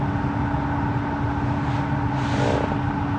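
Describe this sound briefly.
Steady hum and hiss inside the cabin of a stationary Tesla.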